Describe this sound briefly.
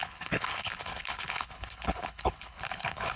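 Paper instruction leaflet from a LEGO minifigure pack being unfolded and handled, rustling and crinkling in a run of quick, irregular crackles.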